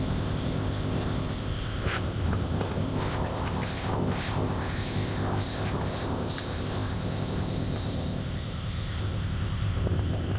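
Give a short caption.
A Honda CX 500's liquid-cooled V-twin engine running as the motorcycle is ridden, under heavy wind noise on the microphone.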